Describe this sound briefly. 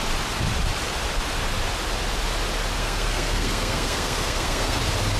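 Steady rain falling on a wet street, a continuous hiss.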